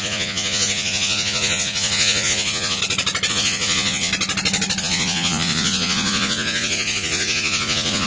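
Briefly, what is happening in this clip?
Steady, even hum of a large wild honey bee colony clustered on an open comb.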